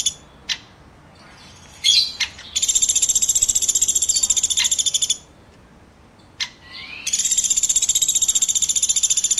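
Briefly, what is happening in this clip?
Woodpecker calls.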